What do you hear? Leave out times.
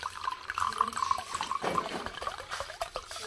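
Water dripping and trickling.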